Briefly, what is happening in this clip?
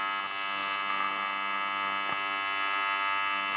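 AC TIG welding arc on aluminium, buzzing steadily as filler is added across a wide gap.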